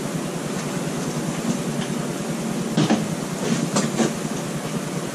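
Soda cans and small cups being handled on a folding table: a sharp knock about three seconds in, then a couple of lighter knocks about a second later.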